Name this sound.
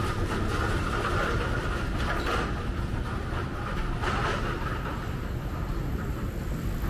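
street ambience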